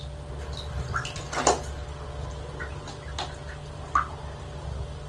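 Small splashes and drips of water in a plastic basin as a cat paws at it: a handful of separate plops, the loudest about one and a half seconds in, over a low steady hum.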